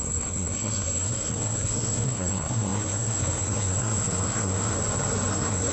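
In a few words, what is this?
vehicle engine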